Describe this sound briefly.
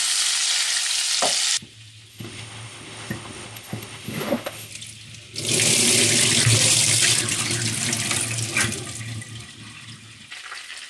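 Hot fat and water sizzling and bubbling in a non-stick pot, stirred with a wooden spoon, with many small knocks and ticks.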